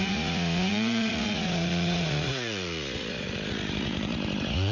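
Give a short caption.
STIHL MS 500i fuel-injected two-stroke chainsaw cutting into a tree trunk during felling. The engine pitch sags and climbs again over and over as the chain bites into the wood and is eased back.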